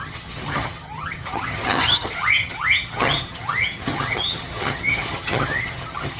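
Small animal squeaking: a run of short, high squeaks that each glide upward, about two or three a second, stopping about five and a half seconds in.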